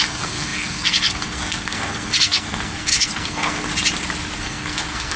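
Tame magpie calling with short, high, harsh calls, repeated about once a second, over a faint steady hum.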